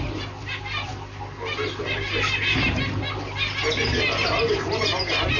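Chinese dwarf quail (king quail) giving a run of quick, high chirping calls, thickest from about one and a half seconds in, over a low steady hum.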